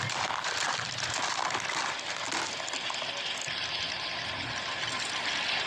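Broken brick and concrete chunks clattering and knocking as they slide out of a tipped plastic toy dump truck's bed, with two sharper knocks a little after the middle, then dying away to a faint steady hiss.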